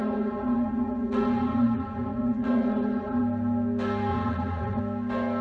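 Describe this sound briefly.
The great church bell, tuned to G-sharp and cast in 1781 by Jakob Mathis Rageth of Chur, swinging and tolling on its own.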